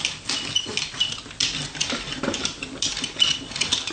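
Hand brayer rolled back and forth over wet paint on a gel printing plate, giving irregular small clicks and short tacky scrapes.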